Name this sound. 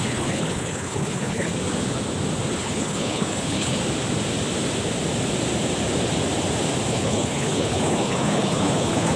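surf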